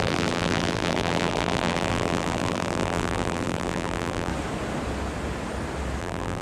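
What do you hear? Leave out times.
Small waves breaking at the shoreline and foam washing over the sand.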